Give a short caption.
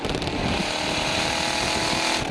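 Chevrolet Corvette C7 Grand Sport's 6.2-litre LT1 V8 heard from inside the cabin under hard track driving, its pitch climbing again and again as it pulls through the revs.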